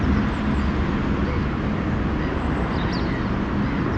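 Outdoor ambience: a steady low rumble with small birds chirping faintly now and then, a little cluster of chirps about three seconds in.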